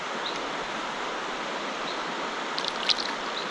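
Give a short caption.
Steady rushing of river rapids.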